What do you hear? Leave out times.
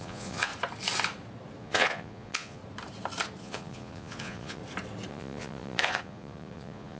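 A die-cast toy car's retail packaging being opened by hand: irregular crinkles, rips and clicks.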